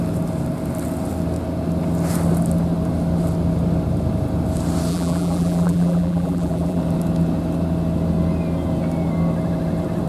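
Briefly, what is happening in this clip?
A steady low mechanical hum at one unchanging pitch.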